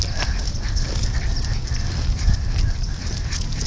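Footsteps on a concrete sidewalk during a dog walk: many small irregular clicks and scuffs over a low steady rumble.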